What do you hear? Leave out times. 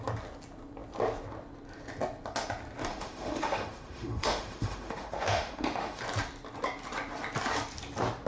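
Sealed trading-card boxes and their wrapped packs being opened and handled by hand: plastic wrap crinkling and cardboard rustling in many short, irregular crackles and taps.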